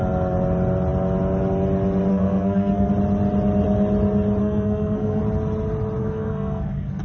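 Stage-2 tuned VW Golf Mk7 GTI's turbocharged four-cylinder accelerating hard at motorway speed, its engine note rising steadily through one long pull. Near the end the note drops away and the tuned exhaust crackles with a quick run of pops, the overrun pops-and-bangs tune.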